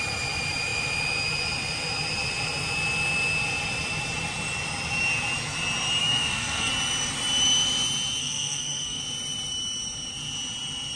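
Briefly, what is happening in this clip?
Twin Turbomeca Marboré turbojets of a Morane-Saulnier MS.760 Paris, heard from inside the cockpit: a steady high whine over a rushing noise.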